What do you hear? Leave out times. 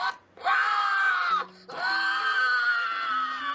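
Jack-in-the-box lunging haunted-house prop: a warbling voice.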